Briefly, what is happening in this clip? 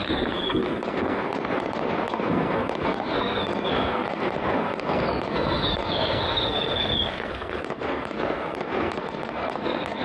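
Many fireworks going off at once across the neighbourhood: a continuous crackle of pops and sharp bangs.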